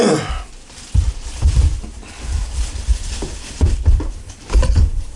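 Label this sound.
cough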